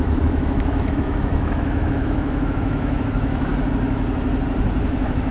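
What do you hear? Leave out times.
Car engine idling steadily with an even hum.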